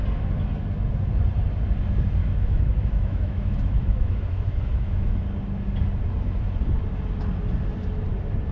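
Open-air ambience: a steady low rumble with no distinct events.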